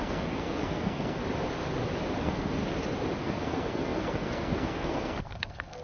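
Steady low rushing outdoor noise. It drops away about five and a half seconds in, leaving a few faint clicks and short tones.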